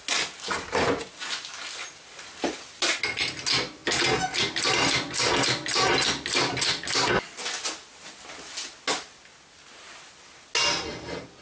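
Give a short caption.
Metal parts of a homemade hydraulic press being handled and adjusted by hand.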